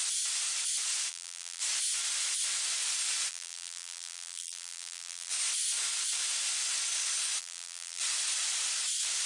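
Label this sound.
angle grinder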